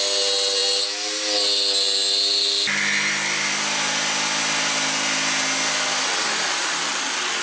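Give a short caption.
Bosch corded electric jigsaw running and cutting through a wooden board along a curve, a steady motor tone with the rasp of the reciprocating blade.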